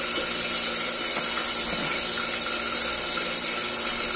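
Steady hiss of a pot of clear vegetable soup cooking on a lit gas stove.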